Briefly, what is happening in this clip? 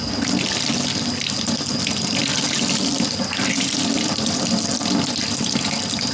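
Bathroom sink tap running, its water splashing into the basin and rising and falling in strength.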